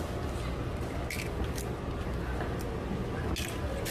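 Raw eggs being cracked open by hand over metal egg-bread molds: several sharp clicks of eggshells tapping and breaking, one to two seconds apart, over a steady low hum.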